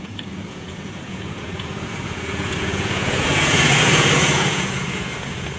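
A road vehicle passing by: its rushing noise swells to a peak about four seconds in, then fades, over a low steady hum.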